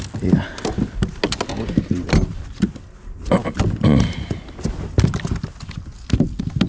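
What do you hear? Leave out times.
Irregular knocks and thumps inside a small fishing boat while a just-caught fish is landed and handled.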